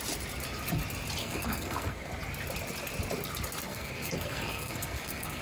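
Water lapping against a small boat's hull with wind on the microphone, and a few soft knocks about a half and one and a half seconds in.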